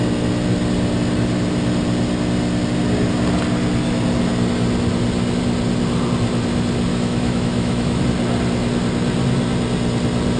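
Steady electrical hum with a low drone and hiss from the powered-up Clausing Kondia CNC vertical mill; the pitch and level do not change.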